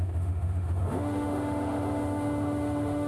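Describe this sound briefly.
A dragster's engine heard from on board, in several short spliced clips of runs.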